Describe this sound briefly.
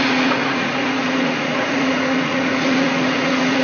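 Steady industrial machine hum of a factory rollover line.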